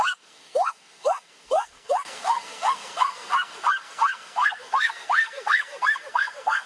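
An animal calling over and over: short, rising whistled calls, about three a second. From about four and a half seconds in, a second, lower call that falls in pitch answers in between.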